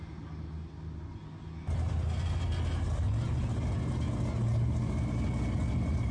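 Boosted pickup truck's V8 engine idling steadily at the line, turning much louder and closer from about one and a half seconds in.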